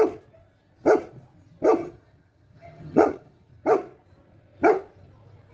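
Saint Bernard barking: six single barks, each short and separate, spaced roughly a second apart.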